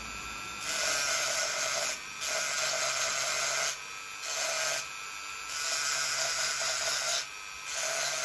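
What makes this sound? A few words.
rotary tool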